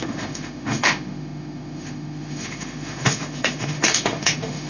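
Scattered small clicks and taps, as of objects being handled on a table, over a steady low electrical hum: one sharp click about a second in, then a run of lighter clicks in the second half.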